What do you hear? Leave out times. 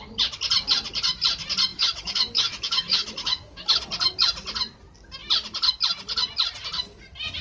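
Zebra finches singing and calling.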